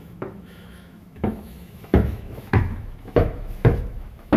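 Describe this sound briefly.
Footsteps climbing bare wooden stairs.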